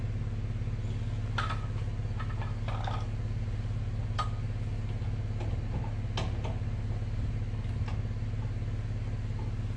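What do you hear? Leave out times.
Pickup truck engine idling steadily.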